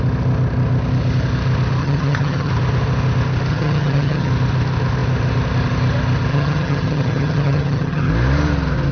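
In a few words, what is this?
snowmobile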